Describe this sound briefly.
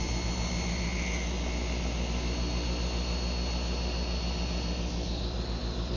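Table saw running steadily with no cut being made: a constant low machine drone.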